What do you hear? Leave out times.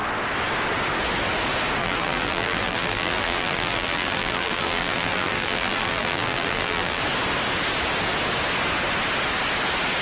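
Heavy wind blasting across the microphone at riding speed, a loud steady rush that drowns out everything else.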